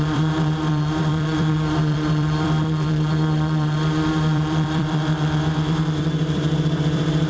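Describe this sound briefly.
Quadcopter drone's motors and propellers whining steadily in a hover, a buzzing hum with a slight waver as the motor speeds shift.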